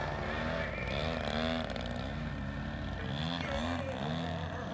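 A large gas model aerobatic plane's DA-120 twin-cylinder two-stroke engine and propeller, revving up and down again and again, about twice a second, as the throttle is worked while the plane hangs low and nose-high.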